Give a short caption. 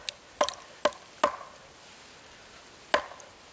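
Hatchet head being knocked into a log with a wooden club.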